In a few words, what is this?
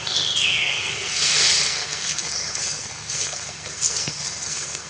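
animal call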